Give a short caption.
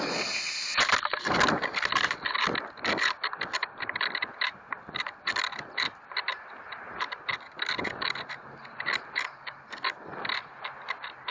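Model rocket motor burning, heard from a camera riding on the rocket.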